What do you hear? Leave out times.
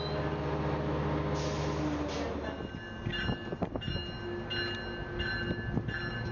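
Metrolink bi-level passenger cars rolling through the station with their wheels squealing on the rails in high, wavering tones.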